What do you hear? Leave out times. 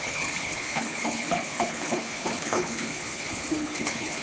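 Shisha charcoal production machinery running steadily with a constant whine: extruder, conveyor and disc cutter.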